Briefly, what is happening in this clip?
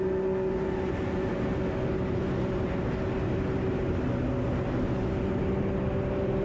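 Jet ski engine running steadily at cruising speed over a rushing hiss.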